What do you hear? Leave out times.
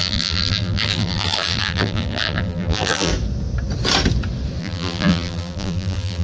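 Metal door security chain being handled, rattling and clicking in several short jangles.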